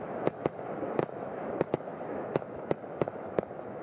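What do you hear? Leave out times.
Fireworks going off in a dense barrage.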